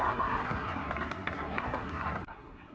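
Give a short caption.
Football match ambience: shouting voices of players and spectators over a steady low rumble, with a few short sharp knocks.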